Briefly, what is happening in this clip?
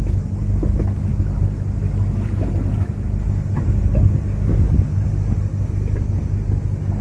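Motor yacht's engine running with a steady low hum while under way, with water rushing past the hull and occasional short knocks and splashes.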